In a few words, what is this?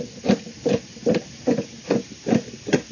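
churning stick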